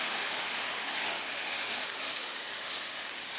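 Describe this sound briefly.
Cars driving away over a level crossing, a steady hiss of tyres and engines that slowly fades.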